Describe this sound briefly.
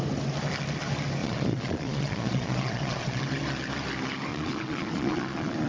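Supermarine Spitfire V12 piston engines and propellers running, a loud, steady drone with a deep hum underneath.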